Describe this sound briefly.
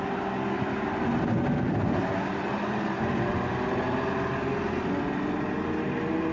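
Mecalac wheeled excavator's diesel engine running as it drives past on a brick street, its pitch sliding up and down.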